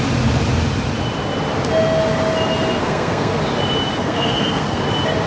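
Railway station ambience: a steady low rumble and hiss. A click comes about one and a half seconds in, and after it faint thin beeping tones come and go.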